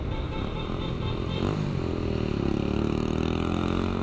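Motorcycle engine under way, pulling harder from about halfway as the bike speeds up, with its pitch climbing steadily, over steady road and wind noise.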